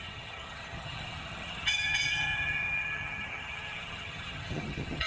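Temple bell struck about one and a half seconds in, ringing with several bright high tones that fade over about a second and a half; it is struck again near the end.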